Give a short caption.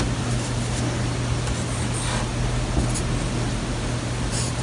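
Pencil scratching on paper in faint, short, irregular shading strokes.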